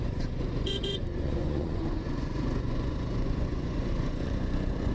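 Jawa 42 motorcycle's single-cylinder engine pulling along at road speed, under a steady rumble of wind on the microphone. A vehicle horn beeps twice, briefly, about a second in.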